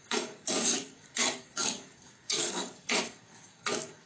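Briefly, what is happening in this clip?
A steel spoon scraping and stirring a thick ground-coconut mixture in an earthenware clay pot.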